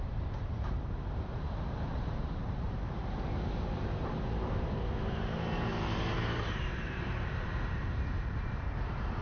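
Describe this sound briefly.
A car driving, with a steady low rumble of road and engine noise.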